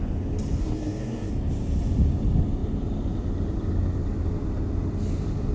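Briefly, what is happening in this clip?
A steady low mechanical rumble of running machinery with a faint hum, broken by a few brief hisses.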